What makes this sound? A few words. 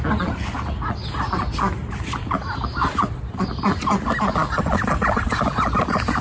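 duck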